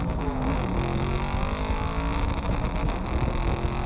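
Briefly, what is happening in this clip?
Shelby Cobra's V8 at full throttle on a drag-strip pass, the revs climbing and dropping back at each shift.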